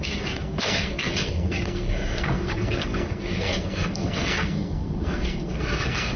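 Wooden boards being handled and shifted from a scrap pile, rubbing and knocking lightly against each other, with one louder knock about half a second in.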